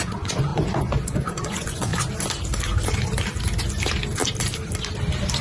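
Hands scrubbing raw shrimp with coarse salt in a china plate: irregular small clicks and rubbing as the salt grains and shrimp are worked against the plate.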